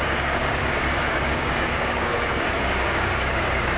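A fire engine's engine running steadily close by at a low, even pitch, over a steady hiss.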